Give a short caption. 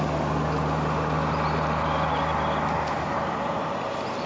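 Boat engine droning steadily out of sight.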